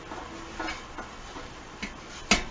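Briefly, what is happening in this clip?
Irregular clicks and taps of a clear plastic dial lens cover being handled and fitted into the sheet-metal cabinet of a Hallicrafters S-38 shortwave receiver.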